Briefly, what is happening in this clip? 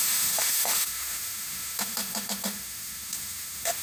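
Sliced onions and garlic paste sizzling in hot oil in a pan, while a metal spatula stirs them.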